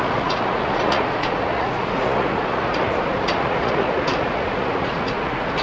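Jet airliner engines heard across the airfield as a steady rushing noise, with scattered short high ticks over it.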